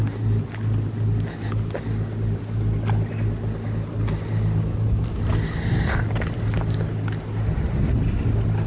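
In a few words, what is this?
engine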